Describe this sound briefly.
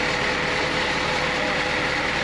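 Band sawmill running, its band blade sawing lengthwise through a teak log: a steady mechanical whine with a constant high tone.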